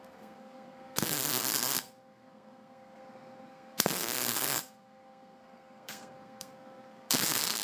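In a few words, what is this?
welder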